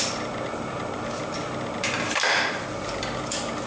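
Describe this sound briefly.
Sharp clicks and short scrapes from an Aitor Oso Negro knife and its hard black sheath being handled, as the sheath's latch is opened and the knife drawn out.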